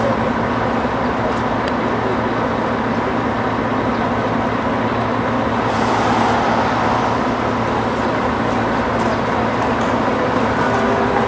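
Street traffic noise with a steady low engine hum.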